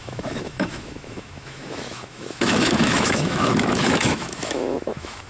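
Boots tramping through deep snow: an irregular run of crunching steps, loudest between about two and a half and four seconds in, with a single sharp knock about half a second in.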